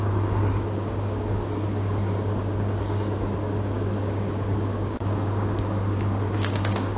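A steady low hum of room background, then, about six and a half seconds in, a few sharp crackles of a plastic kit bag as a bagged chrome parts tree is handled.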